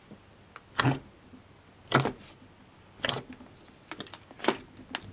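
Fingers pressing and poking into thick white slime, trapped air popping out in four sharp squelching pops about a second apart, with small clicks and crackles between.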